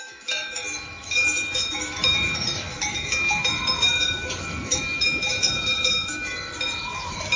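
Many livestock bells clanking and ringing at different pitches, struck irregularly and overlapping, as a grazing herd moves about. A low, steady rumble runs underneath.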